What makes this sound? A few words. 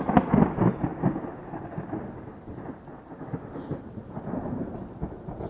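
thunder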